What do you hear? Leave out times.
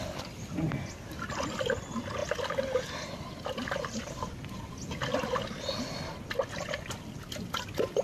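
Water trickling and sloshing, broken by many small clicks and knocks.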